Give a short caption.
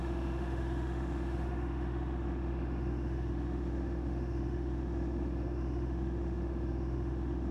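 Construction machinery engine running steadily at a constant speed, an even drone that holds the same pitch.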